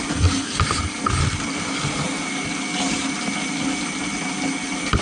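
Water in a planted aquarium trickling and bubbling steadily over a low steady hum, with a faint click about half a second in and another near the end.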